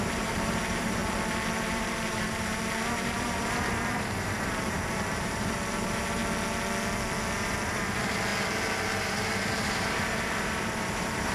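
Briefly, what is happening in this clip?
DJI Phantom 2 quadcopter's four electric motors and propellers buzzing steadily in flight, heard close up from the camera mounted on the drone; the pitch wavers slightly as it manoeuvres.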